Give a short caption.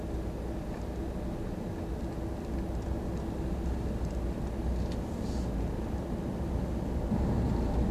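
A car driving along a road, heard from inside.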